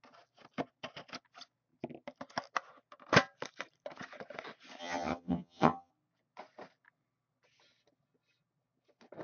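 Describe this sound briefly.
Plastic shrink-wrap being torn and crinkled off a sealed trading-card box, with cardboard and packaging being handled.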